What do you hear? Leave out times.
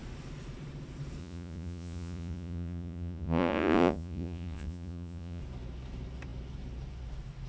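Heard from inside a car driving on a wet street: a steady low drone of engine and tyres.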